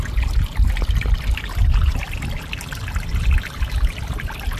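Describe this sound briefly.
Shallow stream trickling over stones, with uneven low gusts of wind rumbling on the microphone.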